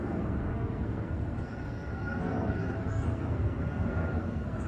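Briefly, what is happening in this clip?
Airbus A340-500 four-engine jet flying over, its Rolls-Royce Trent 500 engines making a steady low rumble with a thin whine that slowly falls in pitch. Short high chirps come through it.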